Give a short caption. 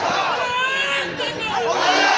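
A man's voice, amplified through a loudspeaker, shouting in long, rising and falling sung phrases in the impassioned style of a waz sermon, with the sound of a crowd.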